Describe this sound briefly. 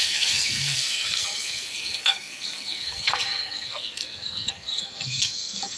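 Cooked beef and its cooking water sizzling in a pan of hot fried onion and spice masala, the sizzle slowly dying down.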